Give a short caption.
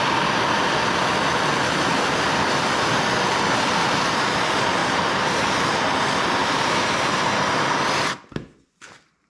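A handheld gas torch: a click.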